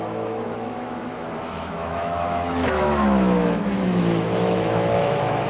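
Cadillac V-Series.R LMDh prototype's 5.5-litre V8 racing engine passing at speed: the engine note rises to its loudest about three seconds in, then drops in pitch as the car goes by and fades.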